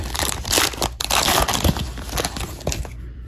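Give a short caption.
Foil wrapper of a trading-card pack being torn open and crinkled by hand: a dense run of crackles with several louder rips.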